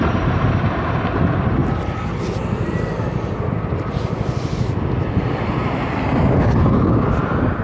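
Firefighting helicopter's rotors and engines droning steadily as it flies off, with wind on the microphone that swells about two-thirds of the way in.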